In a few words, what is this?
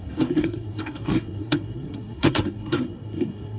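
bead breaker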